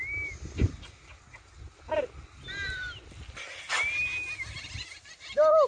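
A few brief, high, rising-and-falling animal calls scattered through the quiet, with a louder short call just before the end.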